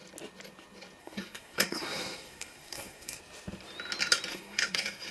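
Small metallic clicks and taps of a wrench and loose hardware as a ground strap's bolt is undone, with one sharper knock about two seconds in and quicker clicking from about four seconds.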